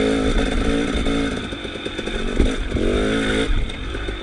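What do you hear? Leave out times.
Dirt bike engine revving up and falling back over and over as the throttle is worked through a rocky trail section. Scattered knocks and clatter from the bike hitting rocks and roots.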